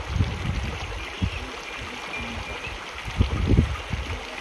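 Small rocky mountain brook running steadily, with irregular gusts of wind buffeting the microphone that grow stronger in the second half.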